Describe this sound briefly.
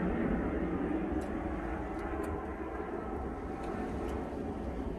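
Motor vehicle noise heard in a truck cab.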